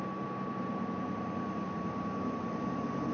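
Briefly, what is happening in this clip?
Interior sound of an MCI D4500CL coach with a Cummins ISM straight-six diesel and Allison automatic transmission cruising at freeway speed: a steady engine drone with road and tyre noise and a constant high whine.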